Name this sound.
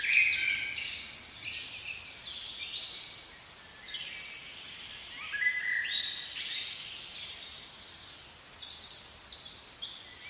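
bird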